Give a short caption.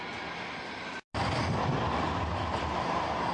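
Bombardier M5000 light-rail tram running past close by, steel wheels rumbling on street rails with a faint high electric whine.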